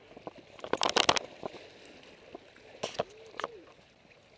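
A large jack crevalle thrashing in shallow water and splashing. There is a loud burst of splashing about a second in, and two shorter splashes around three seconds in.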